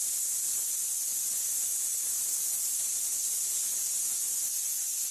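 Sliced pork and mushrooms sizzling in a hot frying pan: a loud, steady high hiss.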